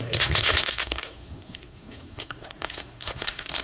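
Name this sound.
card pack wrapper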